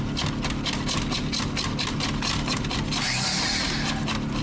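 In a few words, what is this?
hand saw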